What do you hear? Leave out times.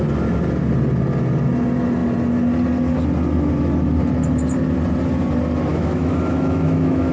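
Twin outboard engines of a towboat running steadily under load while pulling a grounded sailboat on a tow line, a continuous droning hum with water rushing in the wake.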